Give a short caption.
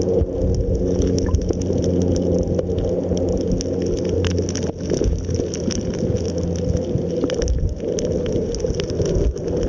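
Underwater noise picked up by a camera held just below the surface while snorkeling: low, muffled rumbling and sloshing of water.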